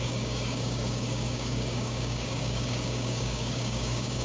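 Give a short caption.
Steady hum and even hiss of a running fan motor, unchanging the whole time.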